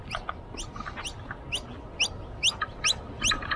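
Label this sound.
bird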